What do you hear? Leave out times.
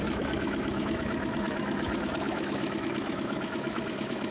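Boat outboard motor running steadily at low speed.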